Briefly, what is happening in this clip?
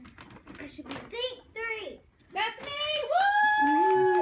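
Young girls' voices talking and exclaiming in a small room.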